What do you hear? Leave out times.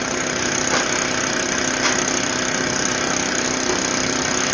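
Miniature Microcosm live steam engine running steadily under load from a small generator: a steady hum and hiss with occasional short clicks. The engine is still being run in.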